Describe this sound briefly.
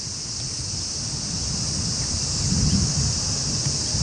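Steady high-pitched buzzing of insects in summer grass.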